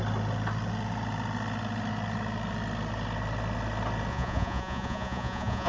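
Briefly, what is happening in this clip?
Hitachi ZX35U-2 mini excavator's diesel engine running steadily.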